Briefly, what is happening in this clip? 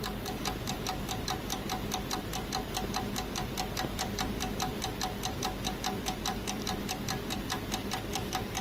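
Antique Japy Frères midget alarm clock with a Roskopf pin-lever escapement ticking.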